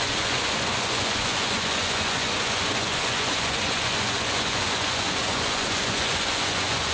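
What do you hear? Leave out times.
Steady, even rush of stream water spilling down a small rocky cascade into a pool.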